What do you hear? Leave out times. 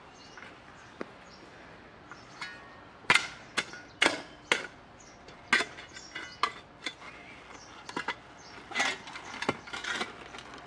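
Shovel blade and sledgehammer striking a fence post's concrete footing to break it up. First comes a run of sharp, irregular clanks and scrapes.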